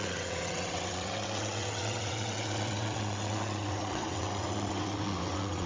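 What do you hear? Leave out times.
Turbocharged 6.6-litre diesel of a John Deere 4040 tractor running hard under full load while pulling a weight-transfer sled.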